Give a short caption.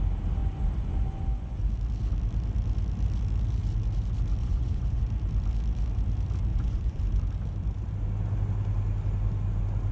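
Steady low engine and road drone inside a truck cab at highway cruising speed.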